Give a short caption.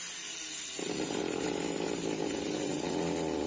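A jeweller's handheld rotary tool with an abrasive rubber bit grinding and smoothing the facets of a 16k gold ring.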